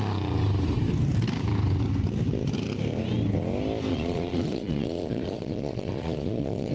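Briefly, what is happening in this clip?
A procession of cruiser motorcycles riding past one after another, several engines running at once, their pitch rising and falling as each bike goes by.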